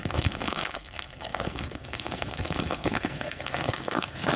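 Packaging wrapper being crinkled and torn open by hand, in irregular crackles, with one louder, sharper crackle near the end.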